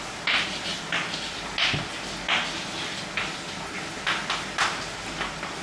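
A string of about ten sharp, irregular taps and short scratchy strokes over six seconds, the loudest about one and a half seconds in.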